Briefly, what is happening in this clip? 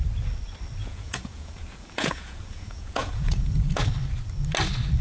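Dry mesquite branch being smashed against rock to break it into firewood.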